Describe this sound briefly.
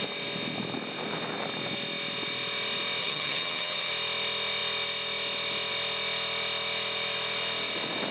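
MD 500 helicopter in flight: a steady whine of many held tones over rotor noise.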